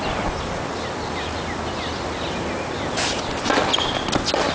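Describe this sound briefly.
Tennis balls struck with rackets and bouncing on a hard court in a rally.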